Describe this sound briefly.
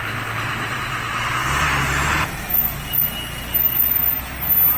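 Road traffic passing on a highway.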